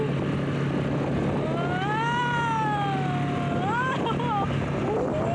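Outboard motor of an inflatable dinghy running steadily under way, with rushing wind and water. Over it, a high wavering whine-like voice slides up and down in long glides, rising sharply about four seconds in.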